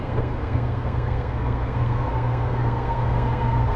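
Steady low hum with an even hiss and a faint thin whine: kitchen background noise, with no splash or sizzle standing out.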